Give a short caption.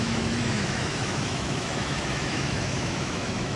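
Street traffic: cars and motor scooters driving past with a steady engine and tyre hum.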